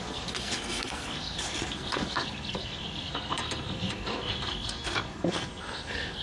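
Small birds chirping on and off in the background, with a few sharp clicks and knocks scattered through.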